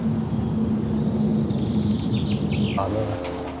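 Steady low drone of a helicopter overhead, with a run of high, falling bird chirps from about a second in.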